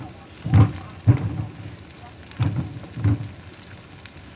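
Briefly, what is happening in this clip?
Kitchen clatter: scattered light knocks and clicks of a utensil against a pan while stirring scrambled eggs.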